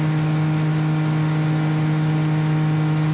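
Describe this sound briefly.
Vermeer CPX 9000 bale processor grinding cornstalks and blowing them out, driven by a John Deere 6125R tractor: a loud, steady drone with one strong low hum that holds unchanged throughout.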